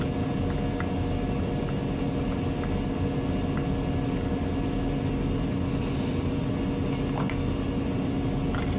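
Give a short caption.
Steady background hum of the shop.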